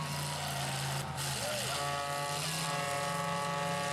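Demolition-derby pickup truck engines running, with a steady horn tone sounding from about two seconds in.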